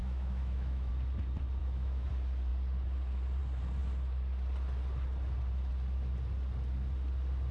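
Outboard motor of a small open fishing boat running steadily under way, a constant low hum, with the rush of the wake and wind.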